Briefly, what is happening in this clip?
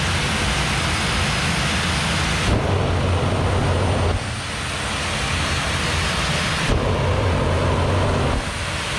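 Jet funny car's jet engine running, a loud continuous roar that rises and eases several times before settling into a steady roar.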